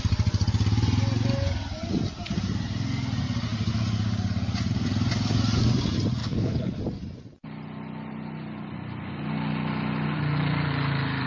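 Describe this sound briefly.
Small commuter motorcycle engines running as the bikes pull away and ride off.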